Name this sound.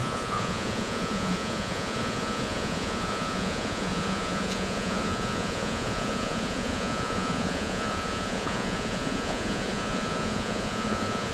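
backup alarm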